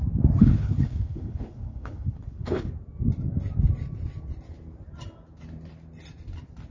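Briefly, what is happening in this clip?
Irregular knocks, taps and clunks from hand work on a brick wall on scaffolding.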